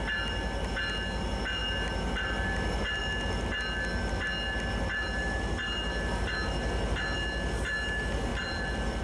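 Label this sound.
locomotive bell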